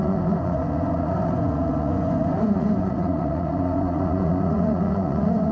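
DJI Inspire 1 quadcopter's four motors and propellers droning, heard from a camera mounted on the drone itself. The pitch wavers up and down continuously as the motors change speed.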